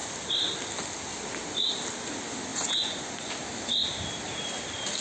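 A bird repeating a single short, high chirp about once every second, with a few faint clicks and rustles in between.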